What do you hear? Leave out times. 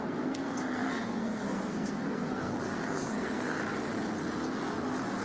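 A pack of BriSCA F1 stock cars' V8 engines running hard on the oval: a steady, loud, massed engine drone whose pitch keeps rising and falling as the cars accelerate along the straights and lift for the bends.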